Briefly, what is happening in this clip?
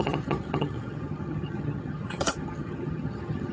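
Metal spoon clinking against dishware: a single tap.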